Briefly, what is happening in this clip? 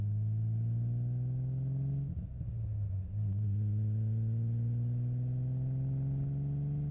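Alfa Romeo GTV6's 2.5-litre V6 exhaust heard right at the tailpipe, accelerating hard through the gears. The engine note climbs in pitch and drops sharply at each of three upshifts.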